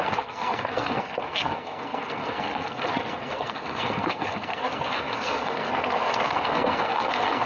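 Two leashed dogs trotting on a gravelly road: their footfalls make irregular light clicks over a steady rushing noise.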